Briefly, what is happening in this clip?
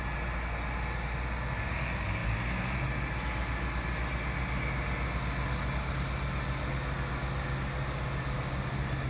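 Terex Fuchs MHL 340 material handler's diesel engine running steadily.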